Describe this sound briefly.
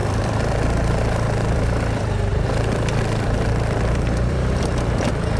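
Motorcycle engine running steadily at low speed, a low even hum under a hiss of wind and road noise.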